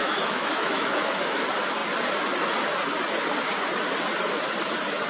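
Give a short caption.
Fast-flowing river rushing steadily over rapids.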